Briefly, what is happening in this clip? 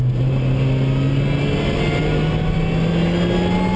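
Lotus Exige S engine heard from inside the cabin while lapping a track. The engine note climbs slowly under acceleration and falls away more quickly several times, with abrupt steps at gear changes, over steady road and wind noise.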